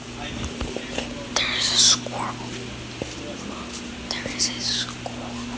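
A person whispering faintly in short hissy bursts, over a steady low hum.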